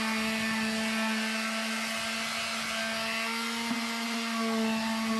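Handheld corded electric sander running at a steady pitch, its pad pressed against the edge of a wooden board to smooth a freshly cut edge.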